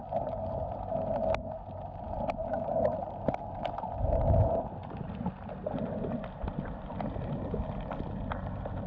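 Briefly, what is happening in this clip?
Underwater sound picked up by a snorkeler's camera held under the water: a muffled, steady gurgling water noise with scattered clicks.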